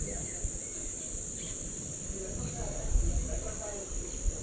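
A chorus of tropical forest insects keeping up one steady, high-pitched drone, with a low rumble underneath.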